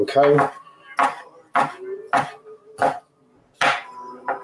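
Kitchen knife chopping raw shrimp on a cutting board: about six sharp strokes at an even pace, roughly one every two-thirds of a second.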